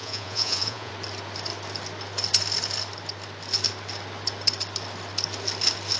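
Plastic gear cube puzzle being twisted in the hands: clusters of light clicks and rattles as its geared layers turn, busiest around two and a half seconds in and again near the end.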